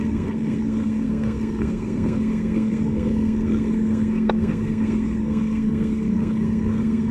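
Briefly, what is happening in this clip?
Motorized banca's engine running with a steady drone.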